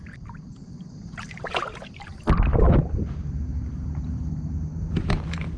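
Water splashing as a striped bass is released by hand in the shallows, with a few small splashes and then one loud splash about two seconds in. A steady low rumble follows.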